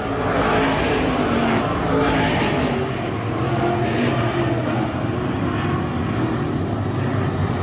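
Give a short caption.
A pack of dirt-track race cars running laps on a dirt oval, their engines running hard together and swelling louder several times as cars pass close by.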